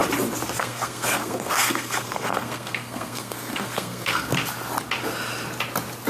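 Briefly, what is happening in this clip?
Room noise in a classroom.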